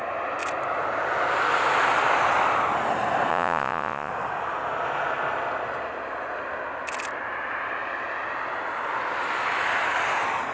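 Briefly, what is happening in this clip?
Passing road traffic.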